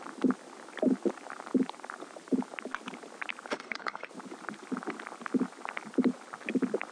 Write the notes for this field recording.
hydrophones & stereo microphone